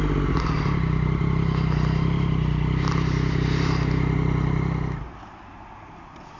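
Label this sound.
motorcycle engine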